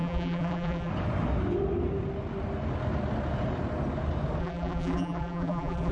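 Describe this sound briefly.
Heavy diesel cargo trucks running as they drive over the steel ramp onto a roll-on/roll-off ferry.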